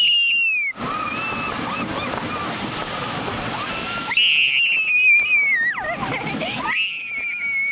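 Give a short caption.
Rollercoaster riders screaming over the steady noise of the moving ride.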